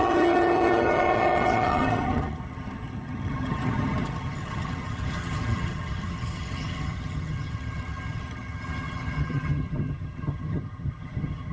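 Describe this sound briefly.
Horn of the lead Union Pacific GE diesel locomotive sounding several notes together in the grade-crossing pattern: two long blasts, a short one and a long one. The last blast is the loudest and drops in pitch as the locomotives pass, and the engines and wheels rumble on after the horn stops.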